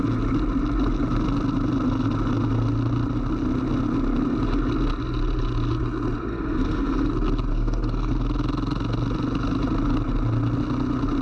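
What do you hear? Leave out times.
Racing kart engine running hard on track, heard from a camera mounted on the kart. The engine note stays loud and steady and eases briefly a couple of times as the kart slows for corners.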